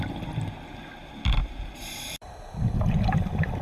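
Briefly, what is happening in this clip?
Scuba diver breathing through a regulator underwater.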